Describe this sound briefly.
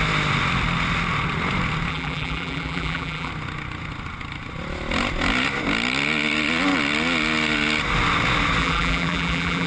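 Dirt bike engine under way, its revs rising in pitch several times as the throttle is opened and falling back between, with wind rushing over the helmet camera's microphone.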